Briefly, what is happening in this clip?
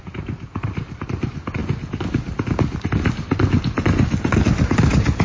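Hoofbeats of a ridden horse cantering on a gravel and dirt track, a rapid rhythm of hoof strikes growing louder as the horse approaches.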